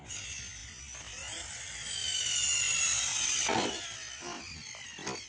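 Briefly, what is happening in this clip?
Arrma Kraton RC truck's brushless electric motor whining and falling in pitch while the truck is in the air, broken by sharp knocks of the truck hitting the dirt.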